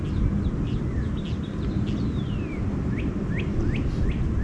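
Birds chirping: a string of short, quick upward chirps, coming faster near the end, with one longer falling whistle about two seconds in, over a steady low outdoor rumble.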